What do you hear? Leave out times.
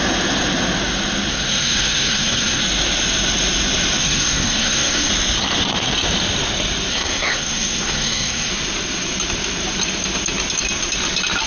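A 5 inch gauge coal-fired live steam model locomotive hissing steadily as it is steamed up, with scattered light metallic clicks and a few louder clanks.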